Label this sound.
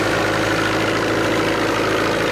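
tractor engine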